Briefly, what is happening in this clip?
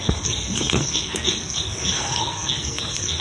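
Steady, faint chorus of insects with a regular pulsing trill, with scattered short bird chirps. A few sharp clicks and leaf rustles come from ivy gourds being plucked off the vine.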